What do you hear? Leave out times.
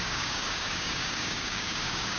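Heavy rain pouring down, a steady hiss of rain on the street, with a faint low engine hum from passing traffic underneath at times.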